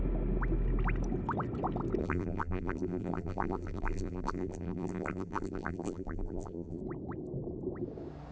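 Underwater bubbling: a rapid scatter of short rising chirps, several a second, over a low steady rumble, in the manner of herring releasing gas bubbles to keep in touch with the school. Near the end it gives way to a steady hum.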